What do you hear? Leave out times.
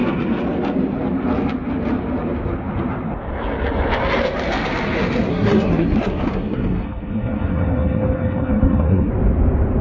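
Fighter jet flying low past, a continuous deep rumbling engine noise.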